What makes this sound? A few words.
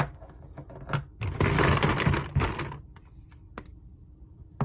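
plastic toy parts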